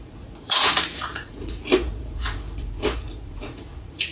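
A crisp cracker snapping as it is bitten, loudest about a second in, then several smaller crunches as it is chewed.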